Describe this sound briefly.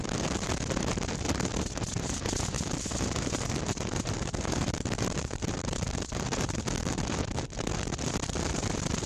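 2019 Suzuki V-Strom 650 motorcycle at a steady cruise, heard through a helmet-mounted camera microphone. The sound is a constant rush of wind over the microphone with the 645 cc V-twin engine running underneath.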